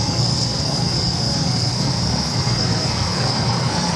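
Steady low machine hum with a constant high-pitched hiss; no knocks, clicks or changes.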